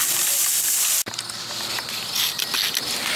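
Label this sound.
footsteps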